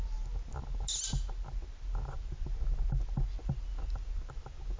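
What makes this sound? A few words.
cat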